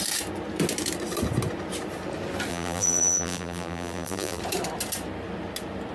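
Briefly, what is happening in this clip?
Stainless steel nail tools clinking and rattling in a stainless kidney dish as it is handled and set on the wire rack of a sterilizer cabinet.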